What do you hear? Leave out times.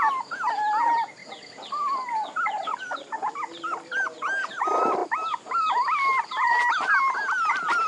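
Young puppies whining and yelping.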